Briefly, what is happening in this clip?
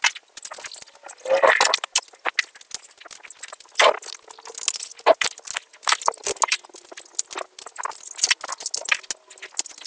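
Irregular small clicks, clinks and taps of metal parts and a small screwdriver being handled while an RC excavator's track drive gear assembly is put back together.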